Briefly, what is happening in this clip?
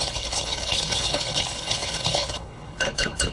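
Wire whisk stirring butter, sugar and egg yolk in a glass bowl.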